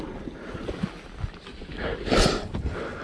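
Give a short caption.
A person breathing hard from exertion.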